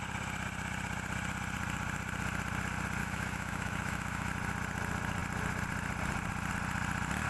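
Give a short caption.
Honda GX25 four-stroke brush cutter engine idling.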